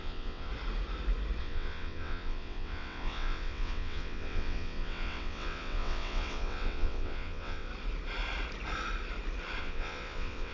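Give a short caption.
Water rushing and splashing against a camera mounted low on a stand-up paddleboard riding a wave, with wind buffeting the microphone.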